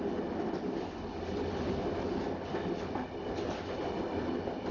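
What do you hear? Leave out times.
Passenger train running at speed on jointed track, heard from on board: a steady rumble of wheels on rails with occasional clicks as the wheels cross rail joints.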